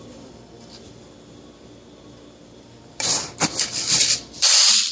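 Handling noise from the recording phone: a few seconds of quiet room, then scraping and rubbing with a few knocks, ending in a short, loud rush of noise.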